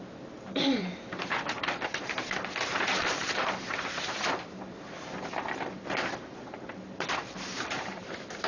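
Sheets of paper rustling and crackling as they are handled and shuffled, in irregular bursts. About half a second in there is a short falling vocal sound.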